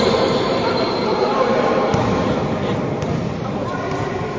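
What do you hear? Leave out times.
Basketball game in an echoing sports hall: the ball bouncing on the court under players and spectators calling and shouting.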